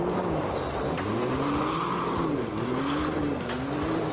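Can-Am Maverick X3 Turbo RR's turbocharged three-cylinder engine revving up and down again and again as the side-by-side spins donuts on dirt, the spinning tyres spraying gravel and dust.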